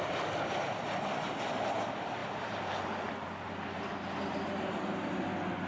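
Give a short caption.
Boeing 737-900's CFM56-7B jet engines on final approach passing low and close.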